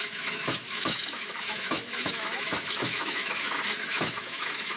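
Coinstar coin-counting machine running as mixed coins are fed from its tray into the counter, with a continuous metallic rattle and sharp clinks at irregular intervals.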